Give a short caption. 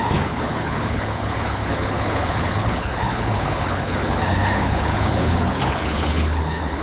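Lorry's diesel engine running as the truck reverses slowly to a loading bay.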